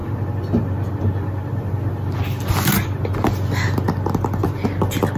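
A hardback book handled close to the microphone: a scrape about two and a half seconds in, then a quick run of light clicks and taps.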